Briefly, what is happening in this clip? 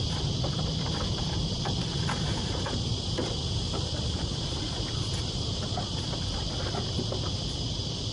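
Insects chirring steadily at a high pitch over a low background rumble, with scattered faint clicks and taps from hands handling wires.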